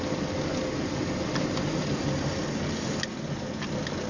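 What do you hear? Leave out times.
Car driving on a rough dirt road, heard from inside the cabin: a steady low engine and road hum.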